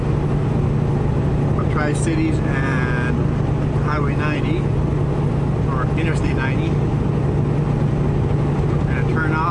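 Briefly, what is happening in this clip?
Semi-truck engine and road noise droning steadily inside the cab at highway speed, with a constant low hum.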